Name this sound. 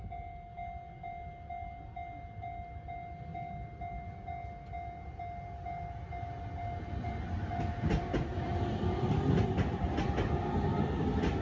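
train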